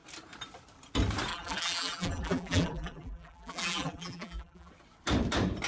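Full plastic rubbish bags of collected litter being thrown one after another onto a truck bed, several crashes as they land, with the litter inside rattling and crunching.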